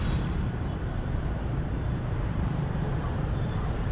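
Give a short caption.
Busy city street traffic, mostly motorbikes with cars and trucks, running as a steady rumble.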